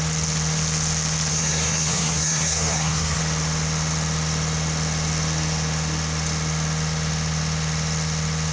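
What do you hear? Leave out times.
A heavy engine idling steadily: a deep, even hum that holds at one pitch and level.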